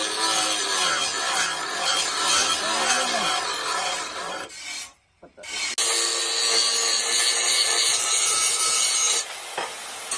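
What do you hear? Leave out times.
Electric angle grinder with an abrasive disc grinding the steel of a rusty cleaver blade: a motor whine under a harsh grinding hiss, in several stretches cut off abruptly, the whine dipping and recovering as the disc is pressed into the steel.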